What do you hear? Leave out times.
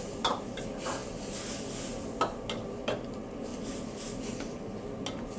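Pad thai rice noodles, chicken and egg sizzling in a hot wok just after stock has gone in, with a steady frying hiss. A metal ladle stirs and tosses them, scraping and clinking against the wok at irregular intervals.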